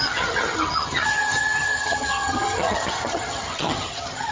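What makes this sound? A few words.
rooster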